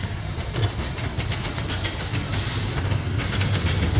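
Steady outdoor background noise: a low rumble with many faint crackles and ticks scattered through it, and no animal calls.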